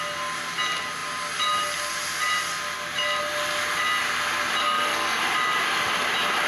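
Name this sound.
steam locomotive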